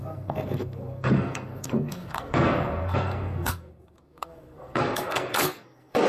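Rifle gunshots on a firing range: a series of sharp reports, several with a short echoing tail. Three of them come close together about five seconds in.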